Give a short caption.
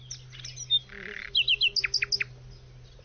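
Common nightingale singing: varied phrases of quick repeated notes, drawn-out whistles and a buzzy rattle, with short pauses between phrases.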